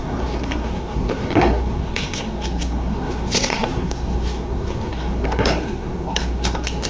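Metal hand-held garlic press crushing fresh garlic cloves: scattered short clicks and scrapes of the metal handles and a knife against the press.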